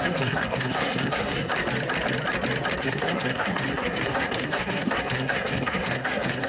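Vintage stationary diesel engine running steadily, with an even beat of about four a second and a fast, regular clatter from its exposed pushrods and valve gear.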